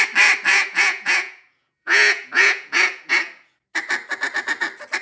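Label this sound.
duck call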